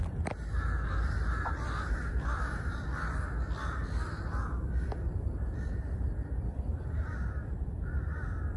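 A flock of crows cawing over and over, about two caws a second with calls overlapping, over a steady low rumble.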